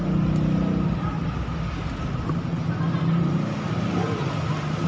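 A motor vehicle engine running steadily, over the even rushing noise of floodwater flowing down a street.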